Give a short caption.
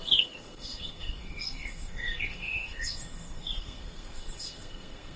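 Small songbirds chirping and singing in many short, high calls.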